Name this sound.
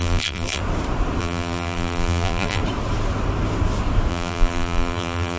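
drink can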